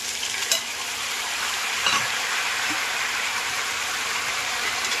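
Sliced onions and green chillies sizzling steadily in oil and butter in a steel kadhai as sliced tomatoes go in, with two short metal clinks, about a second in and near the end.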